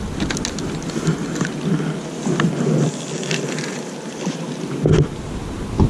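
Handling noise from a spinning rod and reel: scattered light clicks, with a thump a little past four and a half seconds in and a smaller one about a second later, over a steady low background.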